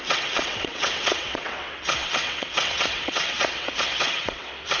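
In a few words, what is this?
airsoft gun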